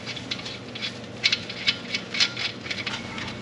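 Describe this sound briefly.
Scattered light metallic clicks and clinks from hand tools and a front brake caliper being unbolted and worked loose on a Jeep's front wheel hub.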